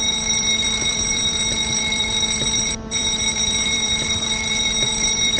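Fire alarm sounding from a break-glass alarm web page: a steady, continuous ringing with a brief break in its upper tones about two and a half seconds in.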